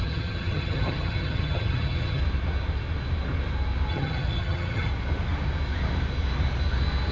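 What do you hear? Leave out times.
Baldwin 2-8-0 steam locomotive's bell ringing in steady, evenly spaced strokes over the rumble of the moving train.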